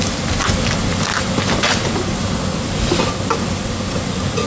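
A few faint, scattered clicks and knocks as a cast-iron Dutch oven and its lid are handled on a burner stand, over a low, steady background.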